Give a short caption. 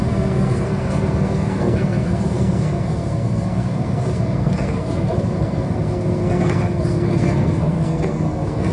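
City bus under way, heard from inside.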